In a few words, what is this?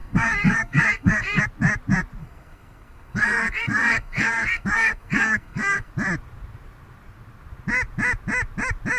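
duck call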